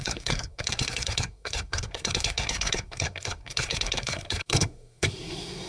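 Typewriter keys clacking in quick bursts of several strikes with short pauses between them. About four and a half seconds in, the clacking stops and gives way to a steady hum with a low tone.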